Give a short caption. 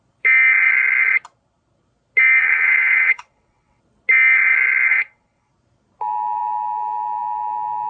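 Emergency Alert System tones from a Sage EAS ENDEC for a 911 telephone outage emergency (911TOE).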